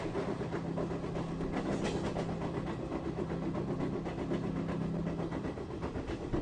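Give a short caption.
Train running along the track: a steady rumble with rapid rattling of the wheels and carriages.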